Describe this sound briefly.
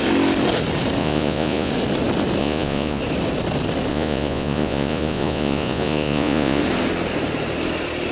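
Dirt bike engine running under way, its pitch repeatedly rising and falling with the throttle, over a constant rush of wind noise.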